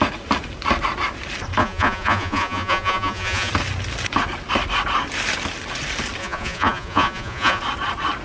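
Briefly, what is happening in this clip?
A knife slicing through a seaweed-wrapped gimbap roll on a wooden cutting board: runs of sharp, crisp crackles and taps as the blade cuts the dried laver and meets the board, with a faint rustle between cuts.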